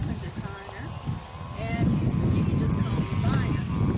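A person speaking, with wind rumbling on the microphone.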